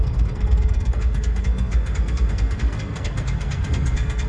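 Engine idling close by: a steady low rumble with a fast, even ticking pulse.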